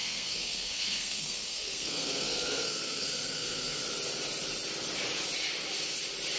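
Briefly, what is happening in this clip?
Compressed-air gravity-feed paint spray gun hissing steadily as it lays the final coat of paint onto a car's body panels.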